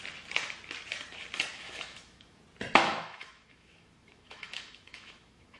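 Scissors snipping through a plastic candy sachet, with the wrapper crinkling in short crackly clicks and one sharper, louder snap about three seconds in.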